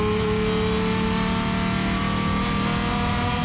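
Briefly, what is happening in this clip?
Chevrolet Opala race car's engine running hard. Its pitch climbs and drops back sharply at each gear change, several times over.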